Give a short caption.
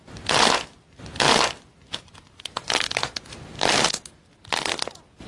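Hands squeezing and crumbling a dry, crumbly foam-like material, making quick series of crisp crunches and crackles with short pauses between them.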